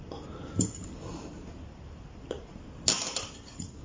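A few faint, sharp clicks of small metal fly-tying tools being handled at the vise, with the loudest quick cluster of clicks near the end as curved scissors are picked up to trim a CDC wing.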